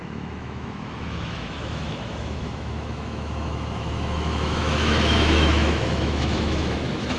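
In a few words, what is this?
truck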